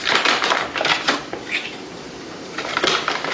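Paper bag of all-purpose flour crinkling and rustling as it is unrolled and opened by hand, in two spells, the second near the end.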